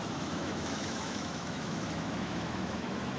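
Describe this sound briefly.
Several hot stock car engines running together as the field circles the oval for a restart, revving up and down.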